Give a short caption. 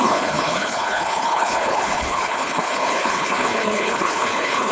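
Voices from a played-back talk-show clip, heard under a steady, even rushing noise that starts abruptly and holds level.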